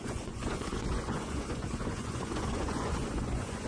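Wind buffeting the action-camera microphone as a mountain bike rolls fast down a dirt trail, with tyre noise from the dirt and light rattles from the bike.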